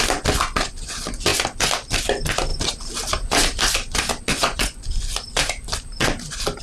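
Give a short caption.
A deck of tarot cards being shuffled by hand: a long run of quick card clicks and slaps, with a few brief pauses.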